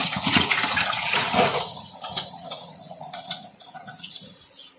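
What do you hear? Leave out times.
Kitchen tap running in a steady stream into a stainless steel bowl in a metal sink, splashing.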